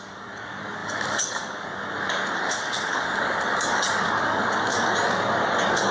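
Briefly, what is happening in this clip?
Distant walk-behind lawn mower, its blade removed, being pull-started and not catching.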